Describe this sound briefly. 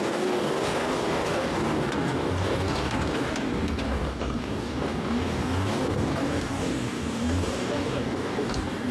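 Suzuki Jimny JA11's small three-cylinder turbo engine working at low speed over rocky ground, its note rising and falling as the throttle is fed in and eased off.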